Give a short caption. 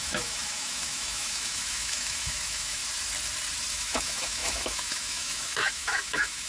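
Food sizzling steadily in a frying pan on a portable gas stove, with a metal utensil clinking against an aluminium mess tin as a gravy-like sauce is stirred.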